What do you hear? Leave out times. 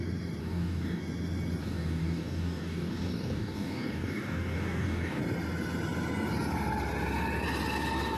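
Engine of a laden rice carrier running steadily as it drives across a harvested paddy.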